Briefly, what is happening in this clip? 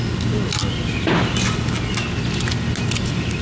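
Needle-nose pliers and steel tie wire clicking and clinking against a rebar mesh crossing as the wire is tied.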